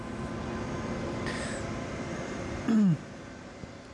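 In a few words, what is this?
room hum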